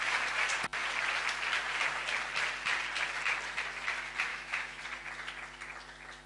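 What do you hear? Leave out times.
Audience applauding.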